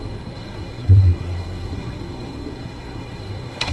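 Steady low room hum, with a dull low thump about a second in and a short, sharp click just before the end.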